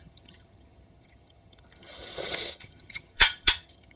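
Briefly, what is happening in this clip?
Close-miked eating of cold mulhoe broth with noodles.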